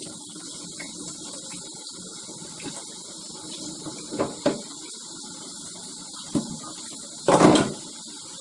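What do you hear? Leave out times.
Kitchen tap running steadily into a stainless steel sink as shaggy ink cap mushrooms are rinsed and peeled under the stream.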